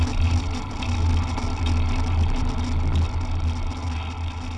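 Wind buffeting the microphone of a bicycle-mounted camera, with tyre and street noise, as a steady low rumble that fades out over the last couple of seconds.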